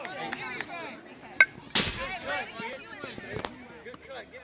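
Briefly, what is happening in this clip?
Overlapping chatter of children's and spectators' voices at a youth baseball game.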